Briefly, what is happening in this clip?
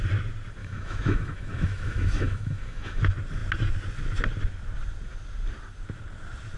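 A snowboard sliding fast through powder snow, heard on an action camera.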